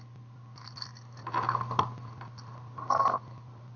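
Small glass seed beads rattling in a clear plastic tub: two short rattles, about one and a half and three seconds in, with a sharp click in the first. A steady low hum runs underneath.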